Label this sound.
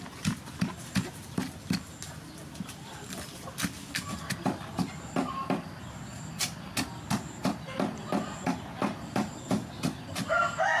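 mortar and pestle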